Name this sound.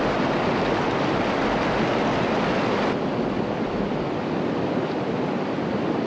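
water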